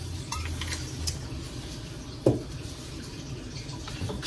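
Cooking oil poured from a bottle onto raw tilapia fillets in a glass baking dish, a quiet wet trickle, with a few faint clicks and a single knock about halfway through as the bottle is handled.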